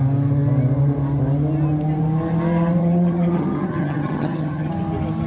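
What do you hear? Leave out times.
Several small stock car engines (up to 1800 cc) racing together, revving up and dropping back as the cars accelerate and lift around the track, their pitches overlapping and rising and falling.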